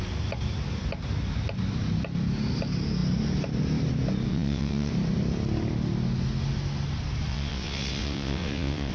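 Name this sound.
knife chopping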